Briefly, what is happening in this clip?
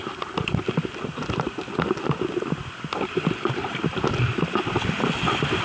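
Kayak paddle strokes, with water splashing and many small knocks and clicks. The kayak runs into a riffle, and the rush of broken water grows steadily louder.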